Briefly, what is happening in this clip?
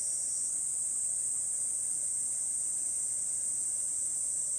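Cicadas buzzing in a loud, steady high-pitched chorus.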